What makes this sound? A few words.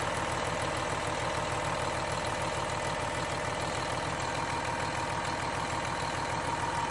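diesel engine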